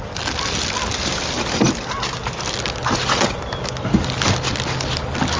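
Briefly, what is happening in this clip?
Plastic wrapping crinkling and rustling as a bagged chainsaw is lifted and handled in its cardboard box.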